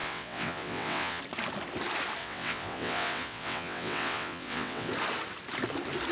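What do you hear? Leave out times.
Dragon boat paddles striking and pulling through the water in unison, a steady rhythm of splashes over the continuous rush of water past the hull.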